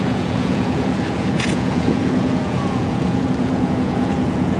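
A boat's engine running at a steady low speed, a constant hum over wind and water noise, with a short click about one and a half seconds in.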